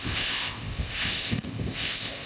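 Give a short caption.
Compressed-air blowdown hose wand on a flight deck, hissing loudly as air blows out.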